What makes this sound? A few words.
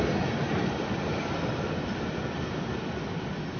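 freight train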